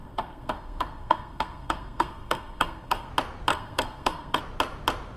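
Steady, rapid hammer taps on metal, about three a second, each with a short metallic ring, driving a steel roll pin into a distributor shaft. The taps stop near the end.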